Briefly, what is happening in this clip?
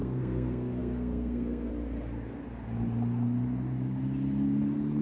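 Street traffic with a motor vehicle's engine accelerating.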